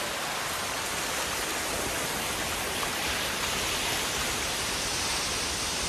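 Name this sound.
surf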